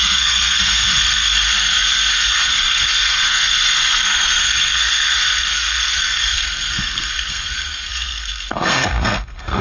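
Zip-line trolley pulley running along the steel cable with a steady high whine, slowly fading as the rider slows toward the landing. About eight and a half seconds in comes a burst of clattering knocks as the trolley arrives at the end of the line, then a single sharp clack near the end.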